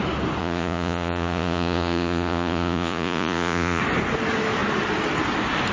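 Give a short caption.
Steady vehicle noise, a constant low rumble with no distinct events, as from trucks running around a truck yard.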